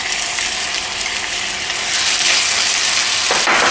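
Octopus and pak choy tipped from a bowl into a hot pan of konjac noodles, sizzling in the oil; the sizzle grows louder about two seconds in. A short, louder sound comes about three and a half seconds in.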